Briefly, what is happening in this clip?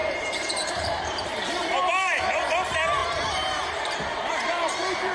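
Basketball game in a gymnasium: a basketball bouncing on the hardwood court and sneakers squeaking, over a steady hubbub of crowd voices.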